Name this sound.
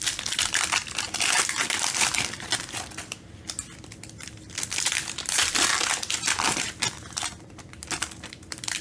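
card pack wrapper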